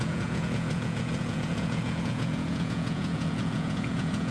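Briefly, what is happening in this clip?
1973 Kawasaki H1 500's air-cooled two-stroke three-cylinder engine idling steadily while warming up after a cold start. The owner thinks the idle on cylinder one needs to come up a little.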